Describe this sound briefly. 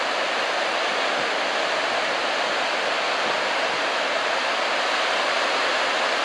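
Ocean surf breaking on a beach.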